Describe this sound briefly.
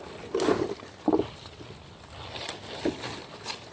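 Rustling and crinkling of aronia bush foliage and berry clusters as they are picked by hand, with a few sharper, louder rustles.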